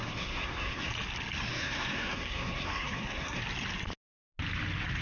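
Steady outdoor street background noise with a low hum of traffic. About four seconds in, a sharp click is followed by half a second of dead silence, then the background noise returns.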